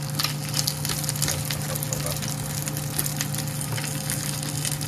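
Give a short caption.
Chicken pieces frying in a nonstick pan, sizzling steadily with fine crackling and a few sharp pops. A steady low hum runs underneath.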